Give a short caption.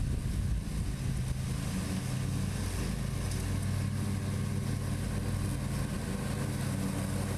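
John Deere Z235 zero-turn mower's 20-horsepower engine running steadily at mowing speed, with the deck blades cutting grass.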